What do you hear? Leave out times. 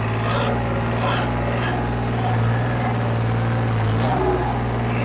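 New Holland 3630 tractor's diesel engine, with a modified fuel injection pump, running steadily under load while pulling a tine cultivator through hard ground in first high gear.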